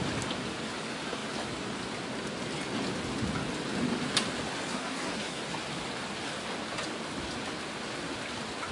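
Steady rain falling, an even hiss with scattered small drop ticks and one sharper tick about four seconds in.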